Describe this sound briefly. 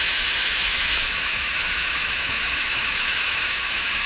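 Waterfall falling close by: a steady rushing hiss of water and spray with no letup.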